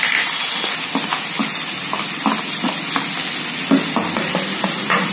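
Green peas frying in oil in a kadhai: a steady sizzling hiss, with scattered light clicks and taps as ground spices are spooned in from a plate.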